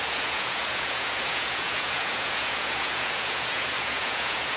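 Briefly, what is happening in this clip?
Heavy tropical rain falling steadily on dense rainforest foliage and roofs, an even rushing hiss with scattered close drop hits.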